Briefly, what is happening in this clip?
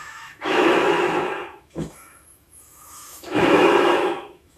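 A man blowing into a clear 24-inch Belbal latex balloon by mouth.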